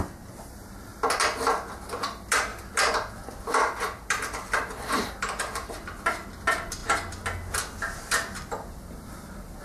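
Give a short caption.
Loose steel nuts and washers clinking together, a dozen or so irregular clinks, as the engine's mounting nuts with their spring and flat washers are taken off and gathered in the hand.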